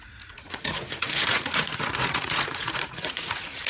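Brown kraft-paper wrapping crinkling and rustling as it is cut with scissors and pulled open, starting about a second in.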